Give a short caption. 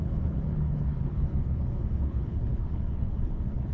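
A car driving on the road: a steady low rumble of engine and tyres.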